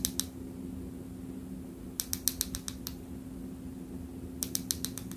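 Three short runs of faint, rapid clicks, about six clicks each and a couple of seconds apart, over a low steady hum.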